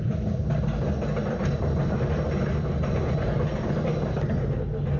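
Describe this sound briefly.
Onboard roller coaster ride noise: a loud, steady rush of wind on the microphone over the train's low rumble along steel track.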